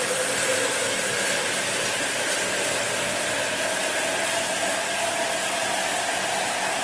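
Water spraying steadily from a hand-held shower head into the bathtub, an even hiss of running water.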